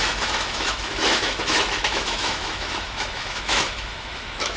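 Rustling of mail packaging being handled and opened, in a few short bursts over a low steady hum.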